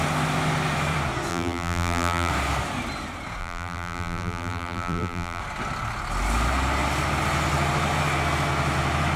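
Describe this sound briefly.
Matador ML50 wheel loader's diesel engine running as the loader drives across sand.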